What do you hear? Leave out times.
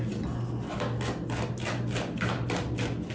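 A deck of oracle cards being shuffled by hand.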